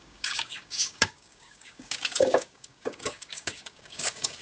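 Kitchen handling noise: a string of short, irregular taps, clicks and rustles as a pot, a bowl and a pudding packet are handled.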